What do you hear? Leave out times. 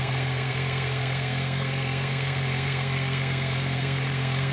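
Kawasaki Z1000 inline-four engine through Vance & Hines Urban Brawler twin slip-on mufflers, idling steadily just after starting.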